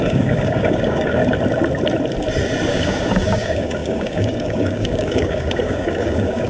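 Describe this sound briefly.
Scuba diver breathing through a regulator, heard underwater: a constant muffled water rush.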